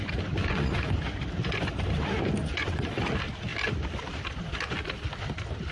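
Pedal boat under way: water splashing and knocking against the hull at an irregular pace, roughly once a second, over a steady low wind rumble on the microphone.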